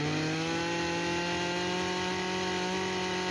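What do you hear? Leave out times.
Tanaka 22cc two-stroke brush cutter engine being revved.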